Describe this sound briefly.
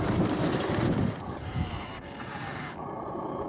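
Radio-controlled scale model Volvo A40G articulated dump truck moving over gravel, with steady running noise and short knocks. Several runs of short high reversing beeps come from its sound unit.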